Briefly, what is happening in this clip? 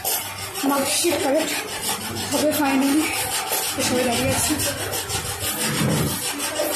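Handling noise: a handheld phone's microphone rubbing and scraping, with indistinct voices of a crowd of people close by.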